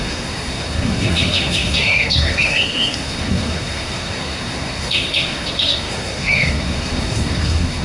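Steady rain falling, with a kapas tembak bulbul calling over it in two bursts of quick, sharp chirps and short pitched notes, the first about half a second in and the second about four and a half seconds in.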